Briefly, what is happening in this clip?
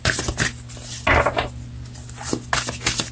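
A deck of tarot cards being shuffled by hand.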